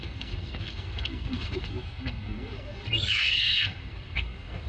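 Baby macaque screaming: one loud, high-pitched scream whose pitch arches up and falls, about three seconds in, with a few faint short squeaks around it.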